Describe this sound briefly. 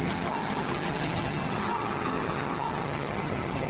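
Road traffic: a heavy diesel lorry passes close by.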